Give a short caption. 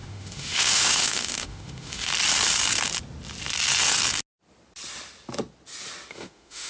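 Hands kneading, stretching and squeezing slime, making dense sticky crackling and popping clicks, with a few abrupt cuts between clips.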